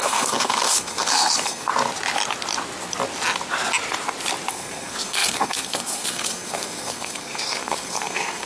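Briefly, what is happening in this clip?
Hands handling and squeezing the rubber face piece of a Type A-14 oxygen mask while pushing a microphone cord through a hole in it: irregular rubbing, rustling and small taps.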